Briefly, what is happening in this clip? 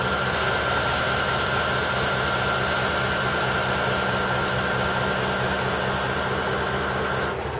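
Ural truck with a hydraulic log-loading crane.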